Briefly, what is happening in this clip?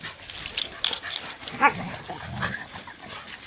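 Several dogs playing rough together in snow.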